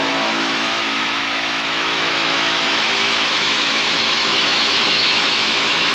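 Heavy underground mining machine running: a loud, even machine noise with a steady engine tone under it, wavering slightly in pitch in the first couple of seconds and then holding.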